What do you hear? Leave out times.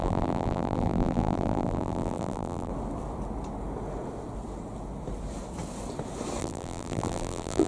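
Steady low rumbling background noise with no distinct events.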